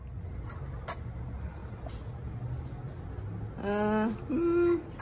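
Low room hum with a few light clicks, then, about three and a half seconds in, a person's voice makes two short wordless sounds in quick succession, the second a steady hum-like note.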